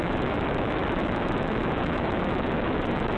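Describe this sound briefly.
Steady, loud rushing of wind over the onboard microphone of a Nano Goblin FPV flying wing in flight, even in level throughout, with no clear motor tone.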